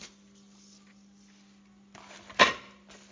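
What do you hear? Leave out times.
Cardboard box being opened by hand: flaps pulled back and wrapped items shifted and lifted out, with a few scattered rustles and knocks.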